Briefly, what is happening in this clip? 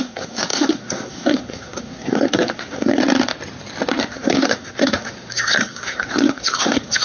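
A person biting and chewing hard ice from an ice stick.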